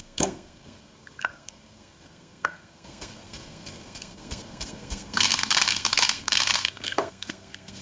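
Close-miked ASMR makeup sounds: a few sharp taps and clicks on a makeup tube, then a makeup brush scratching and swishing close to the microphone, loudest between about five and seven seconds in.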